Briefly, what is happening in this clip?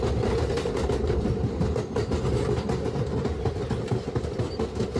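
Kawasaki R211A New York City Subway car running at speed between stations.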